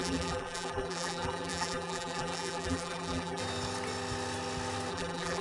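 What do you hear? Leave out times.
Valtra A93 tractor's diesel engine running steadily under load, driving an Agrimaster KP2600 flail mower through its PTO shaft as it cuts grass: a constant drone with several fixed pitches.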